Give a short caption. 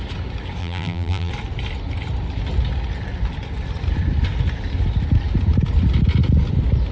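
A loaded metal shopping cart pushed over concrete and asphalt, its wheels and wire frame rattling and clattering unevenly.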